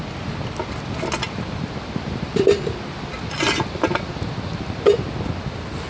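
Stainless steel camp pots and a utensil clinking as they are handled: two sharp metallic clanks with a brief ring, about two and a half seconds in and about five seconds in, and lighter knocks and clicks between them.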